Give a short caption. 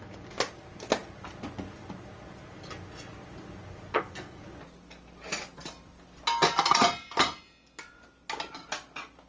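Stainless-steel bowl knocking and scraping against a rice cooker's inner pot as cooked rice is scooped out.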